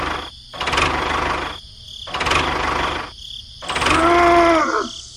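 Small electric motor of a homemade toy tractor whirring as it pulls a loaded trolley, the whir coming in bursts of about a second with short gaps. Past the midpoint a short pitched call rises and falls.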